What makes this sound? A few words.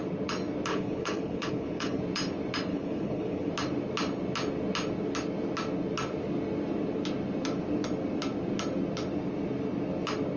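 hammer on anvil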